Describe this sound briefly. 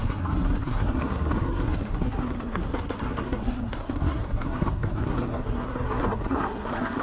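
Santa Cruz Megatower mountain bike ridden down a rocky singletrack: tyres crunching over loose stones with a constant fast clatter of chain and frame, and wind rumbling on the camera microphone.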